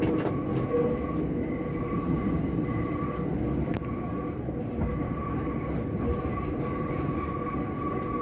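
Nankai 2300-series 'Zoom Car' electric train rounding a tight mountain curve, its wheels squealing against the rail in several sustained high tones over a steady running rumble, heard inside the passenger carriage. A single sharp click sounds about three and a half seconds in.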